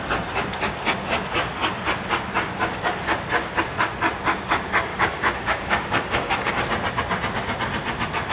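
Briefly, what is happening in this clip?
Steam locomotive working along the line.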